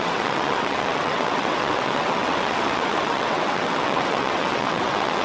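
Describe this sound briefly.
Swift river water rushing steadily over boulders in whitewater rapids, an even unbroken roar.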